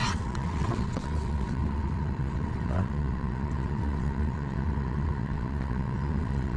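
Steady low rumble inside a jet airliner's cabin as it starts moving back from the gate, with a thin steady whine running over it.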